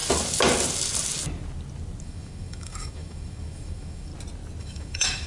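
Food sizzling in a frying pan with a couple of knocks from a utensil against the pan, cutting off abruptly about a second in. Near the end, one sharp clink of a fork against a plate.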